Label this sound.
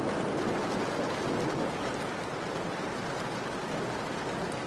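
rain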